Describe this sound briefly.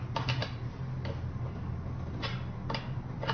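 Irregular light clicks and clinks of metal parts being handled on a JOYOR Y6S electric scooter's front spring shock absorber and headlight bracket, over a steady low hum.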